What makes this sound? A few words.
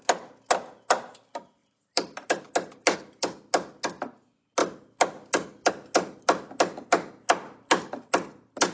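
hammer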